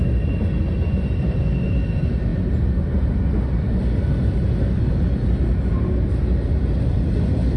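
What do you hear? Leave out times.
Freight cars of a manifest train rolling past at steady speed: a continuous rumble and clatter of steel wheels on rail, with a few brief high squeals.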